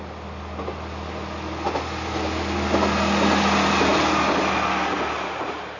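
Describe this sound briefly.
Diesel railcar of the JR Sankō Line (KiHa 120) running.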